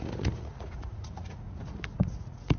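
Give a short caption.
Scuffling and rustling of clothing and a phone being handled while a person gets out of a car seat, with several sharp clicks and knocks.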